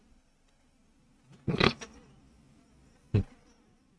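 A near-quiet room broken by a man's short breathy laugh about two seconds in, and a brief puff of breath near the end.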